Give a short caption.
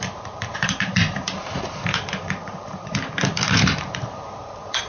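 Lego bricks clicking and snapping onto a small plastic model.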